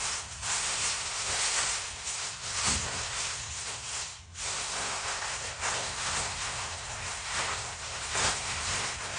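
Aluminum foil crinkling and rustling as pieces are pressed down to cover food, with a brief pause about four seconds in.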